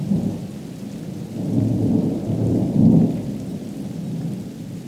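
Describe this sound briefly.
Thunder rolling through a sleet storm.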